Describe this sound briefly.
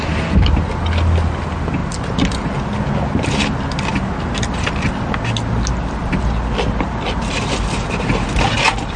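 Crisp crunches and chewing of a deep-fried Vietnamese imperial roll, a scatter of sharp crunches, over a steady low rumble of street traffic.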